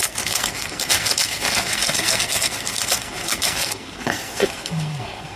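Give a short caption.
Wood campfire crackling.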